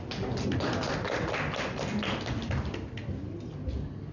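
Scattered clapping from a small audience, thinning out after about three seconds.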